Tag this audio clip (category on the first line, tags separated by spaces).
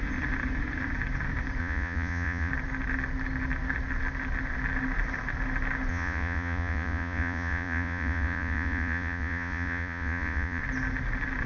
Soundscapes > Nature
nature raspberry-pi sound-installation phenological-recording